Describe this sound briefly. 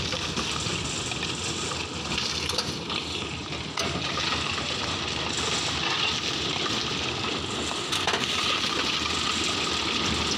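Coconut dehusking machine running, its rollers stripping husk into fibre as coconuts are fed through; a continuous, even mechanical noise with a faint steady hum.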